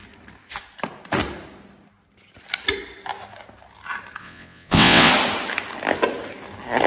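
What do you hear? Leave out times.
Twisted latex modelling balloon segments popping as they are squeezed by hand.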